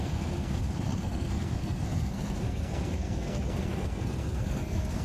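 A boat's engine running steadily, a heavy low rumble, with voices faint beneath it.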